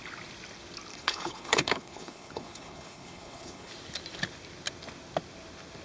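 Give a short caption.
Steady wind and water noise around a small fishing boat.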